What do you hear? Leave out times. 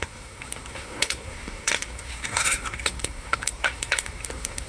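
A small smoky campfire of sticks crackling, with irregular sharp snaps and clusters of crackles as kindling is handled and fed to it.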